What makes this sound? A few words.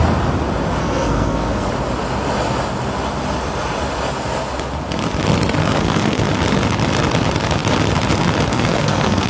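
firework fountain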